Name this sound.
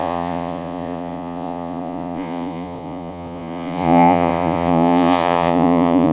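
rally car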